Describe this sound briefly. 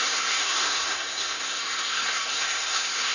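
DeWalt 6-1/2-inch cordless circular saw cutting through a sheet of 1/8-inch hardboard, its motor running steadily with a whine under the blade's cutting noise.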